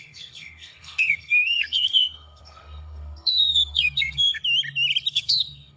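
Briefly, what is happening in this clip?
Male oriental magpie-robin singing.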